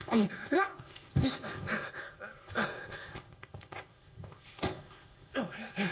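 A man groaning in several short moans that fall in pitch, with a single sharp click or knock a little past the middle.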